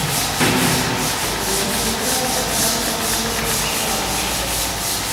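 Chalkboard duster wiping chalk writing off a blackboard, rubbed back and forth in quick, regular strokes.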